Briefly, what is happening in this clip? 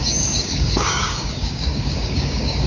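Outdoor summer ambience: insects chirping in a steady, rapidly pulsing high trill, over a low rumble.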